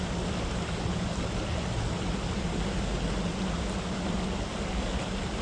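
River water flowing steadily around a wading angler: an even, unbroken rush of current.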